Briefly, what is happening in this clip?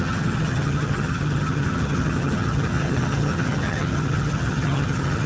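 The engine and machinery of a 1991 Sampo-Rosenlew 130 combine harvester running steadily.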